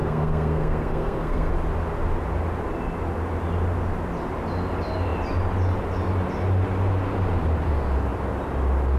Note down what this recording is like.
City noises captured from the viewpoint above so-called stairs to nowhere.